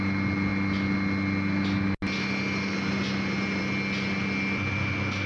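Portable bucket milking machine's electric vacuum pump running with a steady hum and a high whine, while its pulsator clicks faintly about once a second. The sound cuts out for an instant a little over one and a half seconds in.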